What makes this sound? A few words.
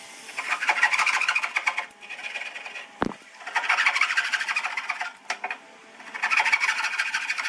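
woodworking tool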